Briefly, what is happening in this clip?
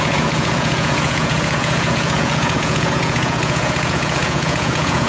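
Rice-husk grinding mill driven by a 6.5 HP petrol engine, running steadily under load as it grinds husks into fine bran: a loud, even engine drone with the dense rushing noise of the grinder.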